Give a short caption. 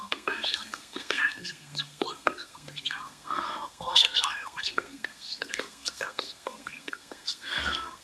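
A boy whispering close to the microphone almost without pause, with only a few brief voiced sounds.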